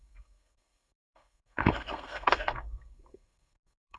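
Crunchy chewing of a bite of McRib sandwich with onions and pickles on it, close to the mouth, for about a second starting about two seconds in; otherwise near silence.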